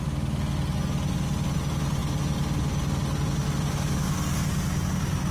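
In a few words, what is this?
motor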